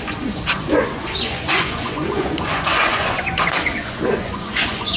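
Spoons clinking against ceramic soup bowls as people eat soup, a few sharp clinks a second or more apart, over background birdsong with a dove cooing and a high, fast, steady chirping.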